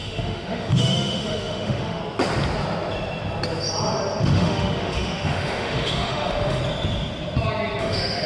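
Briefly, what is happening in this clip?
Badminton doubles rally: sharp racket hits on the shuttlecock and short squeaks of court shoes on the floor, echoing in a large hall.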